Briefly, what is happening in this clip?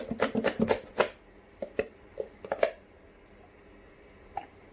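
Silicone collapsible water bottle handled and squeezed down in the hands, giving short clicks and rubbing noises.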